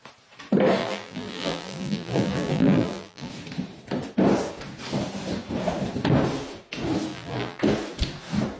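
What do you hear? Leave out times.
Drywall inside-corner roller worked up and down the corners, pressing freshly applied tape into wet joint compound.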